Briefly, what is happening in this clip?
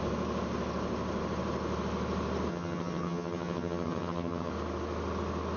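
Cessna 182T's six-cylinder Lycoming engine and propeller running steadily on the landing approach, heard inside the cockpit.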